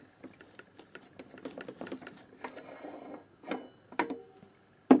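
Light metallic ticking and clicking as the fixed half-pulley of a Motobécane roller variator is spun off its thread by hand, with two sharper clicks near the end.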